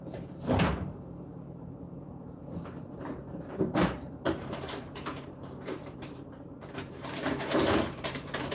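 Kitchen doors being opened and shut: a sharp knock about half a second in, another around four seconds in, and a few more near the end, over a faint steady hum.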